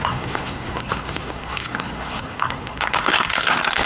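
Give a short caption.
Crinkling and tearing of the thin printed wrapper being peeled off a Mini Brands plastic capsule.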